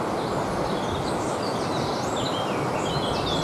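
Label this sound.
stream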